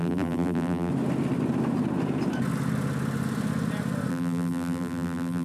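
Small engine of a miniature-railway track car running steadily, a little quieter from about two and a half seconds in.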